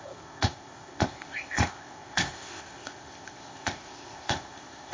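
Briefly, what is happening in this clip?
Hatchet chopping a wooden plank on a block.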